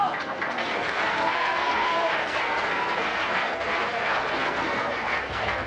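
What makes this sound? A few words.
applause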